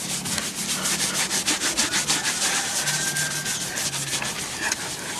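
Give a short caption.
Hand rubbing scratch-remover compound into car paint with a sponge pad, a steady run of quick back-and-forth scrubbing strokes.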